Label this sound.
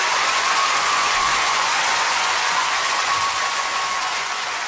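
crowd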